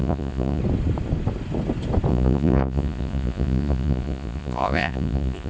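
Wind buffeting the microphone: a rough, uneven rumble that rises and falls, with brief speech near the end.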